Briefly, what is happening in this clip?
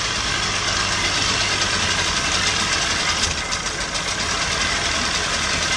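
Mercury 25 hp outboard engine idling steadily, its lower unit running in a drum of water that froths around the leg.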